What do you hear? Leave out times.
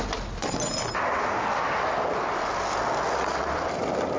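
Skateboard wheels rolling over rough street asphalt.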